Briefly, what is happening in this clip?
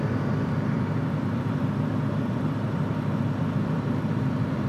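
Steady drone of a single-engine microlight's engine and propeller, heard inside the cockpit on the landing approach.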